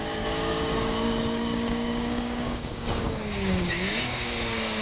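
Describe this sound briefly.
A Morgan race car's small engine running hard under racing load, heard from on board over a steady rush of noise.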